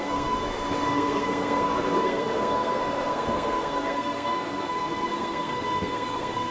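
Running noise inside a Class 484 electric train carriage in motion: a steady rumble of wheels on track with a steady high whine above it.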